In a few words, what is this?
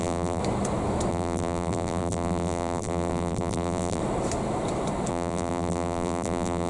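ticking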